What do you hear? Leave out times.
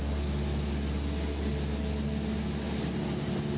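Cessna 172's piston engine and propeller at takeoff power, heard from inside the cabin.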